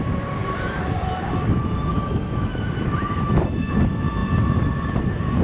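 Wind buffeting the microphone while cycling along a road, a steady low rumble, with faint thin whistling tones running over it.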